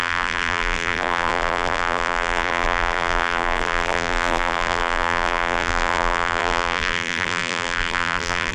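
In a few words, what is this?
bicycle tyres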